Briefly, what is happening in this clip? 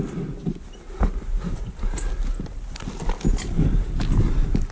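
Boots scrambling over loose limestone rock and scree, with stones scraping and clattering and small metallic clinks of climbing gear in many short, sharp knocks.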